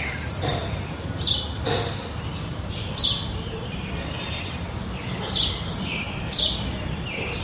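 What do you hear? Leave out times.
A bird calling over and over.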